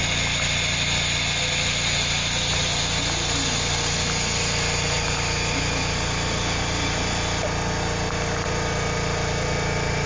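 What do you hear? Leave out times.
Stationary electric railcar's underfloor equipment running: a steady electrical hum with a high whine over it, and a few faint clicks.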